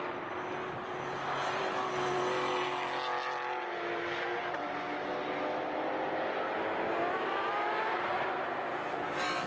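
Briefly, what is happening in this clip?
Racing cars passing through a bend one after another, their engines revving with pitch rising and falling as they work up and down the gears.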